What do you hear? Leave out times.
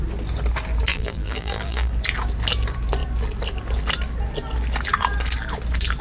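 A person chewing and biting food close to the microphone, with many sharp mouth clicks and occasional crunches.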